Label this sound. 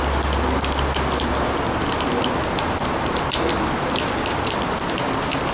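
burning tortilla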